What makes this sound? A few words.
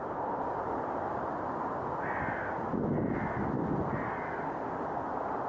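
crow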